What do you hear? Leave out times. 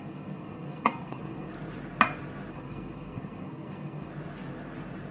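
Light knocks and clinks of a plate and food pieces against a stainless steel mixing bowl.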